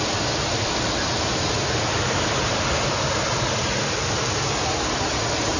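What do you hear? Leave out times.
Man-made waterfall pouring into a pond: a loud, steady rush of falling water.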